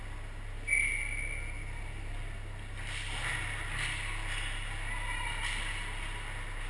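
Ice-rink ambience: a steady low hum of the arena, with distant skates scraping the ice and faint far-off voices. A short high tone sounds about a second in.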